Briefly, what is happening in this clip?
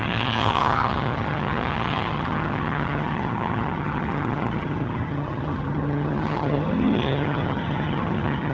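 Highway traffic passing at speed: a steady rush of tyres and engines, with engine notes that rise and fall as vehicles go by.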